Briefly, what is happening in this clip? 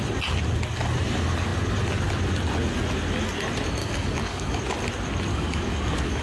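Busy pedestrian street ambience: many people talking at once, scattered footsteps and a constant background noise.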